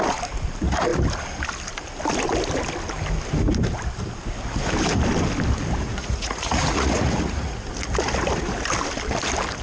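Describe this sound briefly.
Kayak being paddled on a river: irregular splashes from the paddle blades dipping into the water, over the steady wash of water along the hull.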